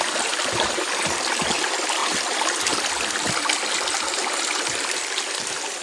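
Shallow stream rushing over rocks: a steady wash of running water that eases slightly near the end, with a few soft low thumps.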